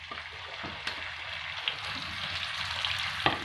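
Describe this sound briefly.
Yogurt-marinated chicken going into hot oil and melted butter in a pan.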